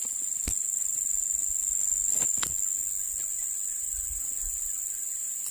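A steady high-pitched insect drone from the swamp vegetation, with a single sharp knock about half a second in and a fainter click a couple of seconds later.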